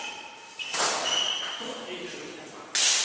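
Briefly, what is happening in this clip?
Badminton rackets striking the shuttlecock during a doubles rally.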